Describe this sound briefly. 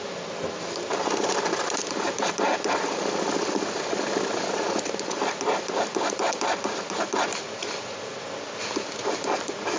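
The Little Shaver's pencil-sharpener blade rubbed back and forth on a wet Belgian Blue whetstone, played sped up.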